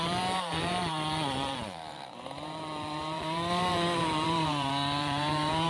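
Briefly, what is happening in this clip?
Stihl MS 381 two-stroke chainsaw cutting through a thick teak trunk at full throttle. The engine pitch keeps wavering up and down as the chain loads in the wood, with a few deeper drops in revs.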